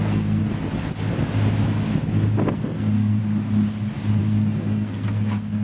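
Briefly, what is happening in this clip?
Wind and rushing, splashing water as a Beneteau Oceanis 40 sailing yacht drives through rough seas, with wind buffeting the microphone.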